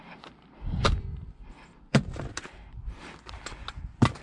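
Airsoft rifle being handled during a reload: a few sharp separate clicks and knocks, the loudest about four seconds in as a magazine is brought to the magazine well.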